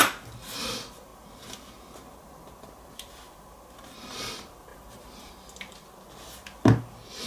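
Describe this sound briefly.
Metal-cased portable Bluetooth speaker being handled and pried apart by hand with a metal pry tool: scattered clicks, taps and metallic clatter from the casing.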